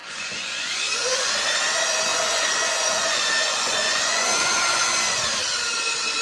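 Electric drill spinning a paddle mixer in a gallon pail of LizardSkin sound control coating, stirring it until it is sprayable. The drill starts under half a second in and runs steadily, its pitch wavering slightly.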